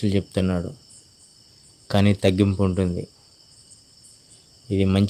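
Insects trilling steadily in the background, several high-pitched tones held without a break, under bursts of a man talking.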